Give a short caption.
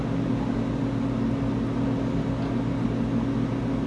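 Steady low mechanical hum of a running kitchen appliance.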